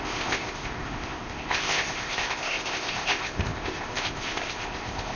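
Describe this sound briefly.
Paper and cardboard packaging rustling and crinkling as unboxed items are handled.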